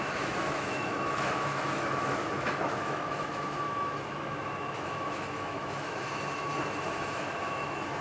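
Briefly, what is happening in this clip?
Chennai Metro train running at speed, heard from inside the passenger car.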